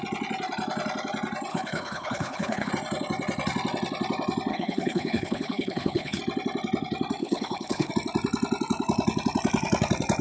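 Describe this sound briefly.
New 18 hp, 460 cc single-cylinder gasoline engine running on a test, with no load on its bare output shaft.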